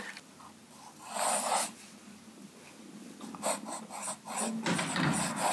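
Steel italic nib of a Sheaffer calligraphy fountain pen scratching across paper as letters are written. There is one stroke about a second in, then a run of short, quick strokes from about three and a half seconds in.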